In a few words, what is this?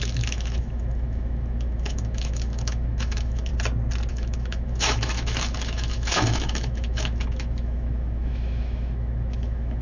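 foil wrapper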